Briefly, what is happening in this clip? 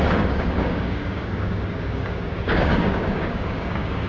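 Heavy machinery banging.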